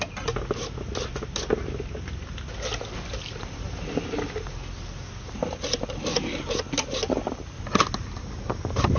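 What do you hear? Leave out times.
Raw green mangoes being chopped into pickle pieces on large curved cutting blades.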